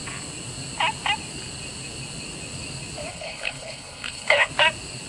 桃米巷, 南投縣埔里鎮桃米里 - Frogs chirping
Sound of insects, Frogs chirping
Zoom H2n MS+XY